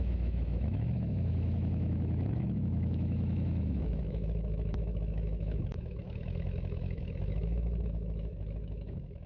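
Speedboat's V8 engine running loud, its pitch rising and falling about half a second in and again about two seconds in, then settling to a lower steady run. The sound fades out near the end.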